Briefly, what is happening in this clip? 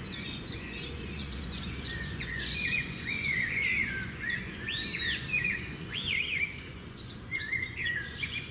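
Birds chirping and singing: a dense run of quick high chirps, with a few arching whistled notes rising and falling now and then.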